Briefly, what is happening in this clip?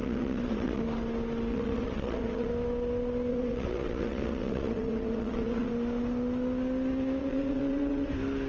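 Kawasaki Ninja ZX-4RR's 399 cc inline-four running through an aftermarket Austin Racing muffler, holding steady revs at cruising speed with small rises and falls.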